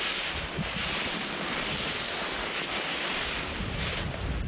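Wind blowing, a steady rushing noise that swells and fades a little.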